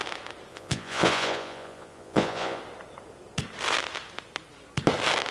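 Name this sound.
fireworks cake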